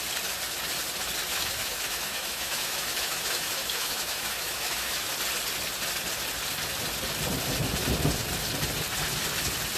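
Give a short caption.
Hailstones pelting a rooftop deck and shingle roof: a dense, steady patter of countless small ticks over a hiss.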